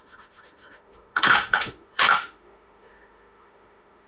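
A marker scratching faintly on paper, then a pair of dice tossed onto the game sheet, clattering in two quick bursts of clicks about one and a half seconds in.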